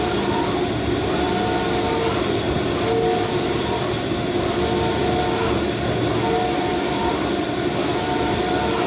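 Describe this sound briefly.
Wide-format inkjet flex banner printer running, its print-head carriage shuttling back and forth across the media. A steady mechanical running noise carries a whine that comes and goes with each pass of the carriage.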